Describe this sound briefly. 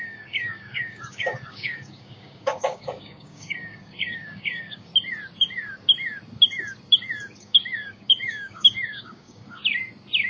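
Songbirds singing: quick runs of short, downslurred chirps repeated one after another, with a few brief clicks among them.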